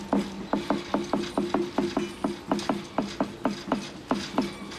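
Rapid, rhythmic mechanical clacking, about five strokes a second and slightly uneven, each with a short ringing tone, from the ET 91 glass electric railcar moving slowly while shunting.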